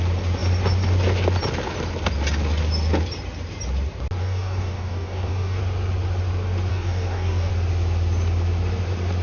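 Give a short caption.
Bulldozer's heavy diesel engine running under load, a deep steady drone that eases for a moment a few times, with scattered metallic knocks and clanks from the machine at work.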